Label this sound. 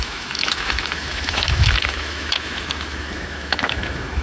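footsteps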